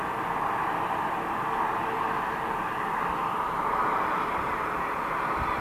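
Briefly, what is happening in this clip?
Steady traffic noise from cars and lorries passing on a multi-lane highway, mostly tyre hiss with a continuous rush.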